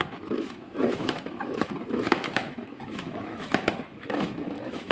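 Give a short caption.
Fingers rubbing and pressing an inflated latex balloon.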